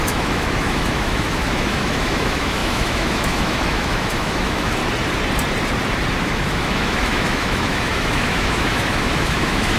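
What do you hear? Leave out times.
Steady wind noise outdoors: an even hiss with a low rumble underneath and a few faint ticks.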